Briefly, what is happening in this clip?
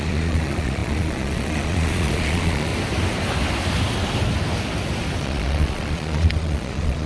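Ocean surf breaking and washing over coastal rocks, a steady rushing with wind on the microphone.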